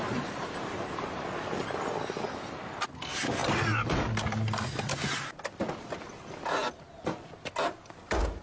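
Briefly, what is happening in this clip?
A car driving on a dirt track.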